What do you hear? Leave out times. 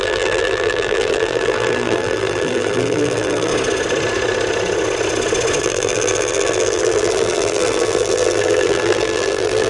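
Scroll saw running steadily, its up-and-down blade cutting through a thin wooden board.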